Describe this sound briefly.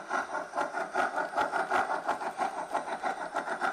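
Steam-locomotive sounds from the ESU LokSound 5 XL sound decoder in a Gauge 1 model of a DR class 52, played through the model's loudspeaker.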